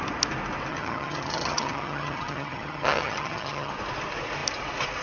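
Car cabin noise from a dashcam: steady engine hum and road noise, with a sharp crash about two and a half seconds in as a car ahead collides.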